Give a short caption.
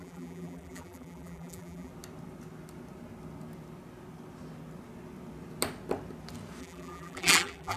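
Scattered small clicks and light taps of metal tweezers and a precision screwdriver on the circuit board and metal shield plates of a smartphone being disassembled, over a faint steady hum.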